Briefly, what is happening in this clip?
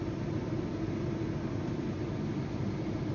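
A steady mechanical hum and rumble that holds even and unchanging throughout.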